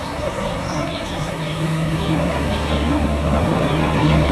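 Red DB double-deck regional train approaching, its rumble and steady hum growing louder as it nears. Small birds chirp over it, more often early on.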